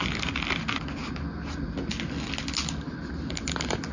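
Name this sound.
plastic packaging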